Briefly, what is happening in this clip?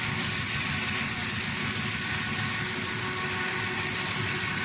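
Automatic V-bottom paper bag making machine running steadily, paper moving through its forming section. A constant loud hum and hiss with several steady tones in it.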